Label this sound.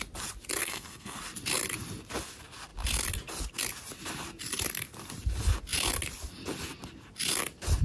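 scissors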